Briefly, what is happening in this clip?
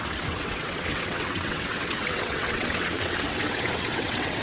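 Steady rushing of running water, like a stream.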